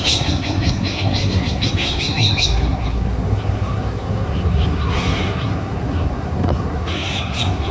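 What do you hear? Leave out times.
Azure-winged magpie calling, faint.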